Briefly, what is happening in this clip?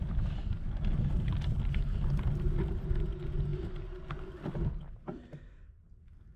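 Riding noise from a mountain bike on a dirt trail: wind rumbling on the microphone over the crunch and rattle of knobby tyres on dirt and gravel. It turns quieter briefly.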